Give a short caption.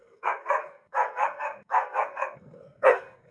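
An angry dog barking in rapid volleys of several barks each.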